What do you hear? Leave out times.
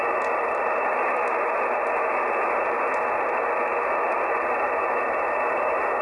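Soft66RTL2 software-defined radio tuned to the 20-meter amateur band in upper-sideband mode, giving steady band-noise static with no highs.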